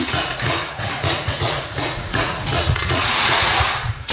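Paintballs poured from a pod into the hopper during a reload, a dense rattling clatter that swells into a steady rush near the end and stops abruptly.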